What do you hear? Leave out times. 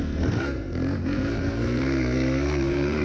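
Race quad (ATV) engine heard from on board at racing speed, its pitch climbing and falling again and again as it accelerates down the straights and backs off for the turns.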